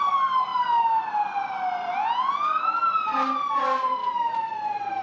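Fire truck siren wailing in slow rise-and-fall cycles: the pitch falls for about two seconds, climbs quickly, then falls slowly again. Two short horn blasts sound over it about three and a half seconds in.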